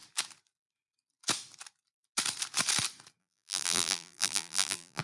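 Plastic Rubik's cube being turned fast in a speedsolve: rapid clacking of the layers as they snap round, in four bursts of turns with short pauses between them.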